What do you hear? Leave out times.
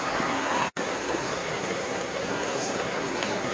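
Insects buzzing steadily in forest ambience.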